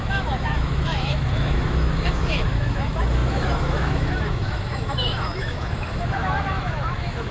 Yonghe St., West Dist., Chiayi City - Walking through the traditional market
Walking through the traditional market, Traffic sound, Many motorcycles
18 April 2017, 09:15